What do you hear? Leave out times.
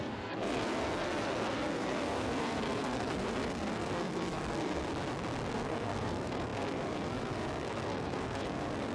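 Pukguksong-2 solid-fuel ballistic missile launching: the rocket motor's roar starts abruptly and runs loud and full.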